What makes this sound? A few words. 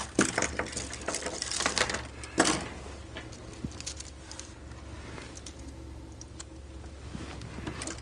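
handling noise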